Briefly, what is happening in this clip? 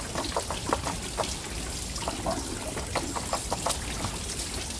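A temple water wheel turning.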